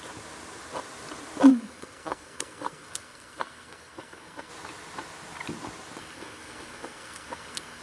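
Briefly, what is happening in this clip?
Close-miked eating sounds: crisp bites and steady chewing of rice, fried catfish and raw vegetables.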